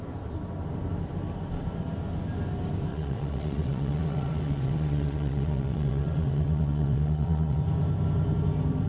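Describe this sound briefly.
Golden Dragon XML6105 plug-in hybrid city bus driving, heard from inside the cabin.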